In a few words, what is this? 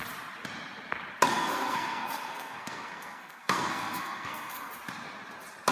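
tennis ball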